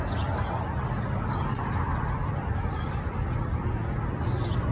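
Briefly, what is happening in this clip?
A flock of small birds chirping: many short, high calls overlapping throughout, over a steady low background rumble.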